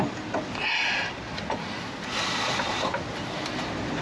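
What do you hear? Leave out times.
Rear brake disc of a Land Rover Discovery 3, stuck on its hub, being twisted and worked off by hand: irregular short metallic scrapes and sharp clicks.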